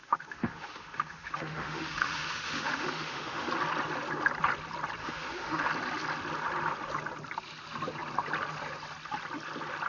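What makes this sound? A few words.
water splashing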